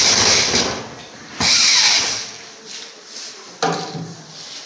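Cordless drill driving screws into a cupboard lock's mounting plate in two short runs, the second winding down with a falling whine. A shorter knock follows near the end.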